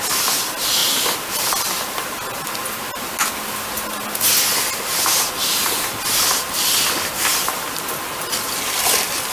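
Hands rubbing a sheet of paper pressed onto a paint-covered gel printing plate, a run of faint swishing strokes as the paint is burnished onto the paper. A single sharp click comes about three seconds in.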